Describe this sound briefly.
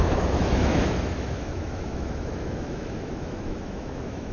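Ocean surf breaking and washing up a sandy beach, with wind buffeting the microphone.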